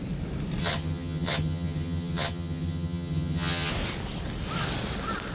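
Four sharp clicks in the first two and a half seconds, about a second apart: a camera shutter firing at a bird. A soft rustle follows, with faint short repeated bird calls near the end.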